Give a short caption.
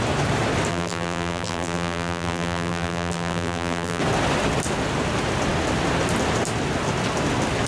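Steady rain falling.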